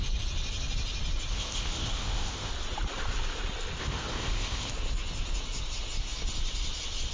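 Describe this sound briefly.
Summer insects calling in a steady, high-pitched, rapidly pulsing chorus, over a low wind rumble on the microphone.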